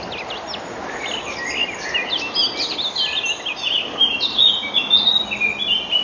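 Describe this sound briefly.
Songbirds singing outdoors in bouts of quick, chirping phrases.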